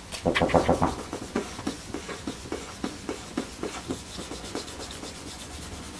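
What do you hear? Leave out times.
Paper rubbing and sliding against a plywood tabletop under the hands, with a few sharp knocks.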